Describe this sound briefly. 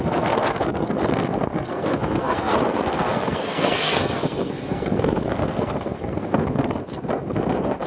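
Wind buffeting the microphone: a continuous gusty rumble that rises and falls.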